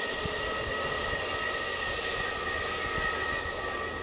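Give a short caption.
Jet airliner engines running loud and steady, with a high whine held over a broad rush of jet noise.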